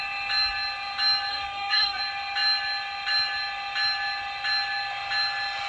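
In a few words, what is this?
model train bell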